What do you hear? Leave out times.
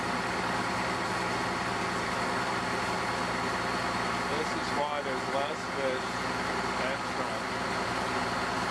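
Boat engine running steadily while the boat is underway, a constant drone with the rush of water and wind beneath it.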